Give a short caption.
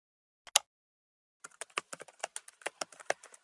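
Typing on a computer keyboard.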